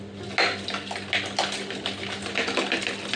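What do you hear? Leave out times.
Spoon and spatula stirring slime in stainless steel bowls: continuous scraping with irregular metallic clinks against the bowl sides, a few of them sharper and louder.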